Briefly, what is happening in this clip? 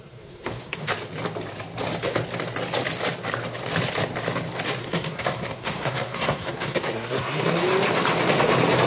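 LG front-loading washing machine starting to spin: the damp towels patter and clatter as the drum turns.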